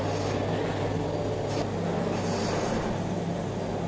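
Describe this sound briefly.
Canister vacuum cleaner running steadily as its floor nozzle is pushed over a laminate floor, with a few light knocks of the nozzle.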